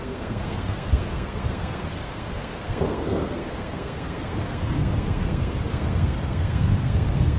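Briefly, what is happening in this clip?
Steady rain with thunder rolling in and fading several times.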